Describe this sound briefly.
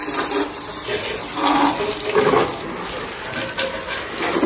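Water jet from a garden hose spraying onto a motorcycle and a wet concrete floor: a continuous hissing splatter that swells and fades throughout.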